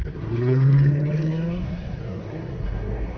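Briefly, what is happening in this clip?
Mercedes-Benz SL55 AMG's supercharged V8 under way in a road tunnel.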